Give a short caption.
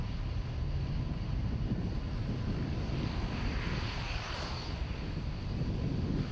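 Boeing 737 MAX 9 airliner's CFM LEAP-1B turbofan engines heard from the ground during a banking display pass.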